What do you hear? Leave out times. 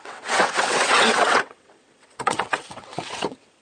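A cardboard box being opened by hand: tape slit and torn.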